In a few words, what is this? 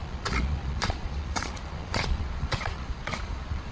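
knocking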